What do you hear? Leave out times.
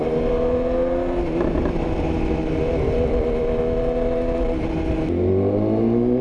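BMW S1000R motorcycle's inline-four engine pulling hard under acceleration. Its pitch climbs with each pull and drops back again and again as the bike is ridden through the gears.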